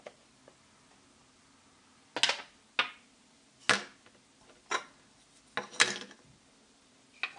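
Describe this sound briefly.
Plastic toy vegetable pieces being dropped into a plastic toy pot, giving a series of sharp, irregularly spaced plastic knocks and clatters.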